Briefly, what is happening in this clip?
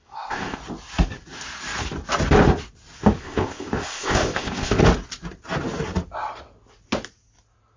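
Boxed action figures in cardboard-and-plastic window packaging being shuffled and handled.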